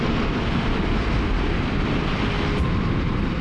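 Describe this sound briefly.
Wind rushing over the microphone of a sport motorcycle at road speed.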